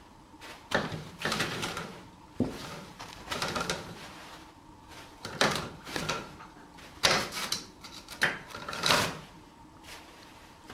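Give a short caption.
Toilet paper rustling and crinkling in irregular bursts as a kitten paws at it and pulls it down, unwinding the roll on its holder.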